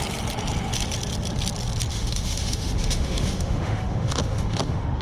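Steady low rumble with scattered light clicks and ticks, more of them near the end, from handling a freshly landed jack still hooked on a hard-bodied minnow lure.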